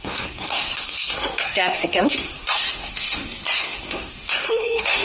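Chopped capsicum being scraped by hand off a stainless steel plate into a steel kadai of frying onion and tomato: repeated taps and scrapes of the plate on the pan's rim, with a light sizzle as the pieces land in the hot oil.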